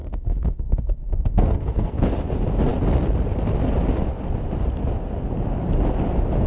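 Wind buffeting the microphone: choppy gusts at first, then a steady rushing rumble from a bit under one and a half seconds in.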